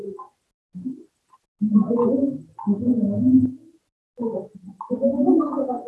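A pigeon cooing: a series of low, repeated coos, each lasting under a second, with short pauses between them.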